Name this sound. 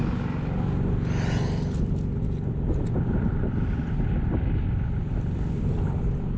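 rumble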